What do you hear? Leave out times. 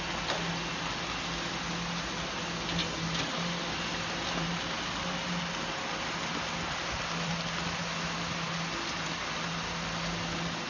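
Concrete mixer truck running as concrete is poured into a tram track bed, with a steady low machine hum that drops out briefly now and then over a constant rushing noise.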